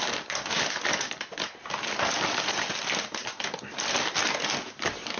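Paper wrapping on a mailed parcel crinkling and rustling as the parcel is handled and turned over, a dense run of crackles.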